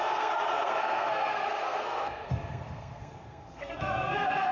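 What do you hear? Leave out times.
Indoor futsal game in a large echoing hall: players' voices shouting over the thuds of the ball being kicked and bouncing on the court.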